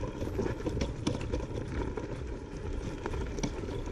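Langfeite L8S electric scooter riding down a rough dirt slope: a continuous rumble with irregular rattling and knocking as it goes over bumps.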